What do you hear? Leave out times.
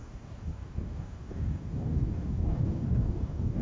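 Wind buffeting the microphone: a gusty low rumble that rises and falls.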